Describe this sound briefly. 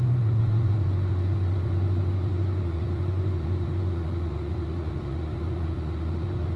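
Car engine idling at crawling speed.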